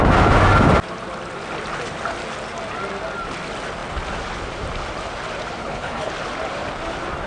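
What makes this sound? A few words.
boat engine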